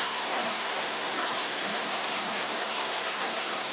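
Aquarium aeration and water movement: a steady bubbling rush of air bubbles and circulating water in the tank.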